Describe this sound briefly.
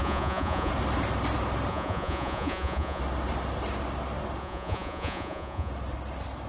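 A Merseyrail Class 507 electric unit pulling out, with a faint motor whine.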